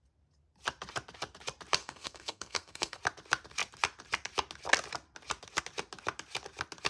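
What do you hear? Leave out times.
A deck of tarot cards being shuffled by hand, overhand.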